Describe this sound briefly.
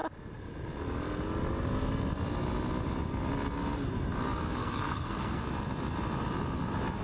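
Motorcycle riding along a gravel road: heavy wind rush on the camera microphone over the engine, which rises in pitch as it pulls through the gears.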